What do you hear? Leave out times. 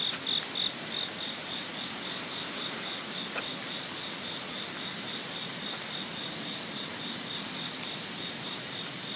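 Insects chirping, faint.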